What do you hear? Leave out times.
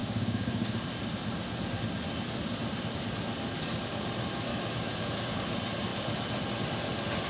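CC201 diesel-electric locomotive running as it creeps past at walking pace, its engine and rolling wheels growing gradually louder as it draws alongside.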